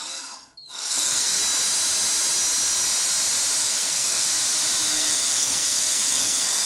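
DeWalt cordless drill with a 1/8-inch bit drilling a starter hole into a vinyl window frame. A short burst of the motor, then about six seconds of steady running with a high whine, which stops abruptly at the end.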